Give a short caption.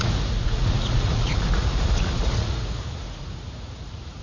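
Fishing reel being cranked to bring a frog lure back across the water: a fine whirring, ticking patter.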